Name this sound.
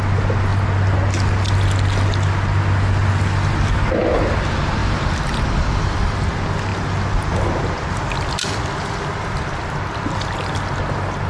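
water lapping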